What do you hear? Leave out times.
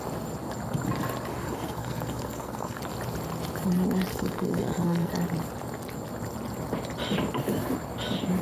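Low, steady hiss of a gas burner under a wok of curry simmering.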